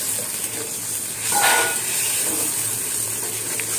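Onion-and-sauce gravy sizzling in hot oil in an aluminium kadai while a metal spatula stirs it, the sauce just thinned with a little water and coming up to the boil.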